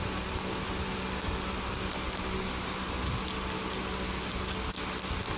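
Baby rabbits chewing and nibbling leafy herb stems: small crisp clicks and crunches scattered irregularly, more of them in the second half, over a steady background hum.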